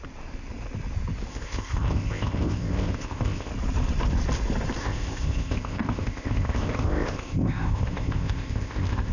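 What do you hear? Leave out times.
Mountain bike descending a rocky dirt trail: steady wind rush on the microphone over the rumble of the tyres, with scattered clicks and knocks as the bike rolls over rocks.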